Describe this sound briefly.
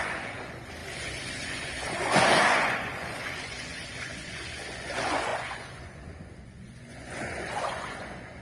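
Small waves lapping onto a pebble beach.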